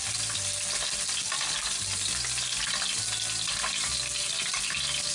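Japanese sea bass fillets sizzling in hot butter and oil in a stainless frying pan, steady throughout, while the fat is spooned over them, with light clicks and scrapes of a metal spoon against the pan. The basting is meant to crisp the patches of skin that are still soft.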